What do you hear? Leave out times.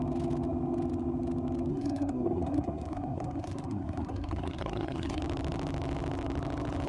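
A steady low drone with held tones over a rumble, like a machine running.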